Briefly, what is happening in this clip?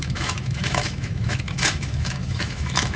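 Sheet of brown paper, folded into many layered pleats, crinkling and crackling in irregular small bursts as the hands squeeze and shape it, over a steady low hum.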